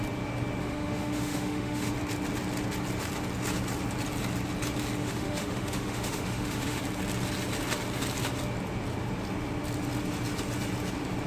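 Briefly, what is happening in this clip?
Steady mechanical hum of a running motor or fan, even in level throughout, with a few faint clicks.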